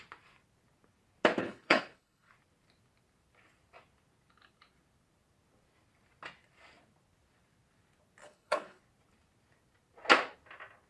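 Scattered sharp knocks and clunks of hand tools and parts being handled: a loud pair about a second in, two single knocks in the middle, and the loudest near the end.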